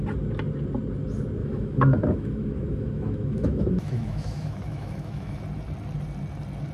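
Sukiyaki simmering in its pot, with tofu and vegetables frying in the broth as chopsticks turn them. A short clink of tableware about two seconds in.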